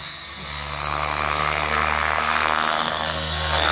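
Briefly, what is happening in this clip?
Radio-controlled XLPower 550 helicopter flying: its rotor and motor whine rises and falls in pitch as it manoeuvres.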